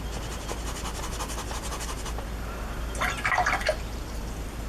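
Watercolour brush scrubbing wet paint onto paper, a soft rapid scratching for about two seconds. A brief louder clatter comes a little after three seconds in.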